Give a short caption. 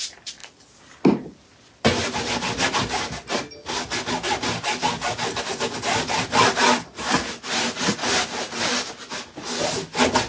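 A rag rubbing back and forth over a painted burlap board, working sprayed dye into the surface.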